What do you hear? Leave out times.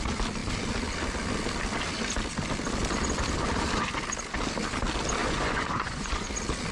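2021 Giant Reign full-suspension mountain bike ridden downhill on a dirt and gravel trail: a steady rush of tyres on dirt, with frequent knocks and rattles as the bike runs over roots and rocks, and wind buffeting the microphone.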